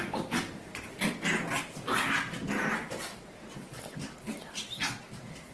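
A Maltese puppy making a string of short, uneven little sounds as it plays with and pushes a toy ball, busiest about two to three seconds in.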